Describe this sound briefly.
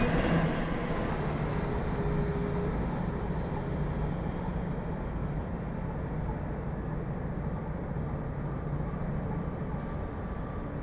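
BNSF freight train rolling past on the curve.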